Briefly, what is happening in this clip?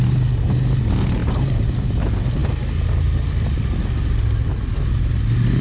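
Motorcycle engine running under way on a dirt track, heard from the rider's own bike, a KTM 890 Adventure R Rally with its parallel-twin engine. The revs rise and fall through the ride over a steady rushing noise.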